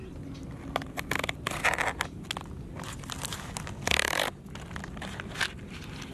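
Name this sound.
chocolate wrapper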